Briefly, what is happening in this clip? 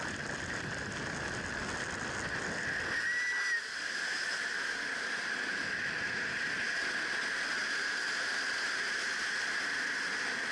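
Freefall wind rushing loudly over a skydiver's head-mounted camera.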